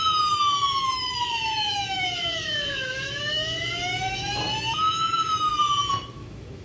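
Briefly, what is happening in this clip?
A ship's fire emergency alarm sounder sounding general alarm. A slow wail rises and falls in pitch over a steady high tone.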